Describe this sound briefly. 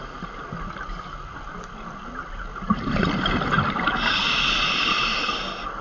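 Scuba regulator breathing underwater.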